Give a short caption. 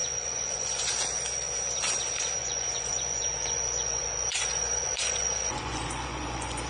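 Insects trilling in a steady high-pitched drone with a quick, regular pulse. A few sharp knocks of a machete striking bamboo cut in.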